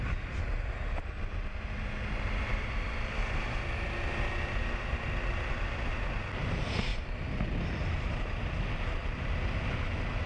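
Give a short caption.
Wind buffeting the microphone on a moving sport motorcycle, with the bike's engine running underneath, its pitch rising and falling as the rider speeds up and slows.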